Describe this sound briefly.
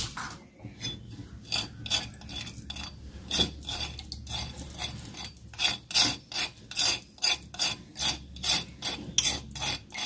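Metal spoon scraping powdered bird feed off a stone mortar into a plastic cup.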